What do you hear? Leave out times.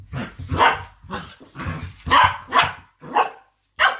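Two cocker spaniels barking during play fighting.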